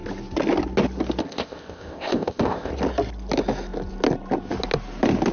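A run of irregular knocks and clatters from gear being handled on a fishing boat's deck, over a steady low hum.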